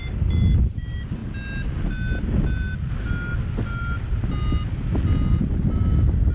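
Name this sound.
variometer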